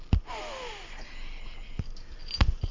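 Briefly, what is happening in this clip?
Young tabby cat huffing sharply through its nose in protest, with scuffling on fabric and several sharp clicks.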